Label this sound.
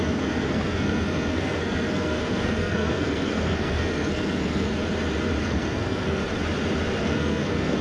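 jet engine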